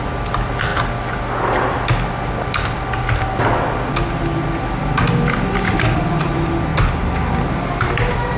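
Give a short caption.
Typing on a computer keyboard: irregular keystrokes with a few louder clicks, over a steady low hum.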